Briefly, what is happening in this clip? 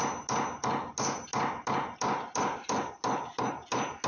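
Hammer blows on a wooden window frame as it is fixed in place.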